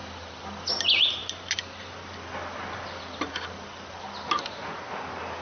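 A bird chirps briefly about half a second in, and a few light clicks come from the slide-hammer bearing puller being handled on the fan-motor shaft.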